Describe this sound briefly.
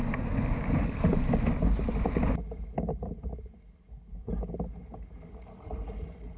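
Sea water rushing and splashing along the hull of a plastic sit-on-top fishing kayak as it is paddled out and rides surf, with wind buffeting the microphone.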